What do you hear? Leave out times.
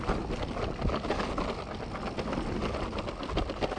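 Mountain bike riding down a rough trail: tyres rolling over stones and dirt, with constant clattering and rattling from the bike, and wind buffeting the microphone.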